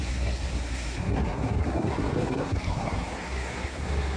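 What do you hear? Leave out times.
Outdoor street noise: a steady low rumble of road traffic under a rushing noise like wind on the microphone.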